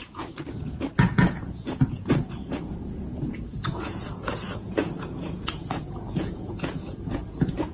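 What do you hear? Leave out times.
A person eating rice and chicken curry by hand: chewing and biting, with many short sharp mouth clicks and crunches.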